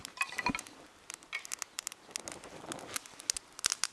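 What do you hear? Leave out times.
Newly lit kindling fire of thin square-cut scrap-wood sticks crackling and popping irregularly, with a few louder snaps and knocks as the sticks are shifted by hand.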